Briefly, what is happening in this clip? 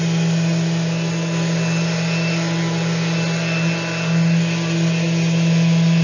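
Electric orbital sander with a rectangular pad and a dust-extraction hose, running steadily with a constant hum as it sands a first coat of waterborne sanding sealer on an oak cabinet door through a Surf Prep foam sanding pad, scuffing it flat before the top coat.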